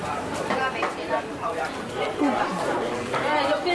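Crowd chatter: many voices talking at once in a busy indoor public space.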